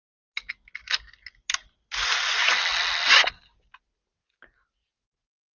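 A DeWalt 20V MAX cordless drill runs for about a second and a half with a steady high whine, drilling out a stripped exhaust manifold bolt hole in an aluminum cylinder head to take a thread insert. A few light handling clicks come before it starts.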